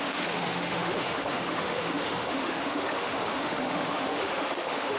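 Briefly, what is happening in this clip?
A shallow, rocky stream running steadily over stones.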